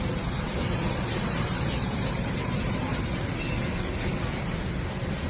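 Go-karts running on the track, heard as a steady rough noise with no distinct engine pitch.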